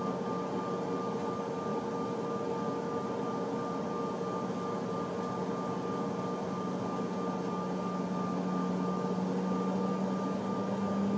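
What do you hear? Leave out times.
Jet airliner's engines at low power heard from inside the cabin: a steady hum with a whine above it, over the rush of cabin air.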